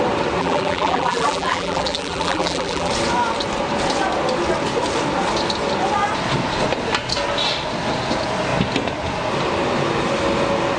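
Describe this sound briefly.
Commercial kitchen ambience: a steady roar of ventilation and burners with background voices and scattered clicks of utensils. Fried chicken is being tossed by hand in sauce in a stainless-steel bowl.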